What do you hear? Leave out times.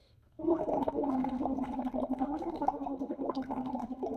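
A singer's voice sounding through a straw into a glass of water, so that the tone bubbles: a brief downward glide.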